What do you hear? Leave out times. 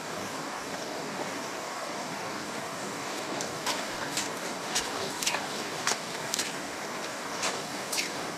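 Steady rushing noise like running water.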